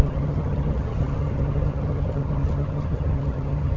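Toyota Yaris 1.33 Dual VVT-i four-cylinder petrol engine and road noise heard from inside the cabin while driving at steady town speed: a steady low rumble.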